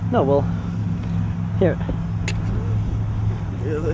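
A man's short shouted curses, three of them a second or two apart, cursing in dismay over a camera that has just smashed. Under them runs a steady low hum, with a single sharp click about halfway through.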